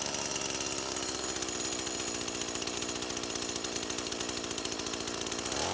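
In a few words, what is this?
chainsaw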